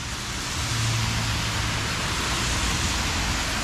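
Heavy rain falling steadily in a downpour, mixed with the hiss of cars driving past on a wet road; a low engine hum from a passing vehicle stands out about a second in.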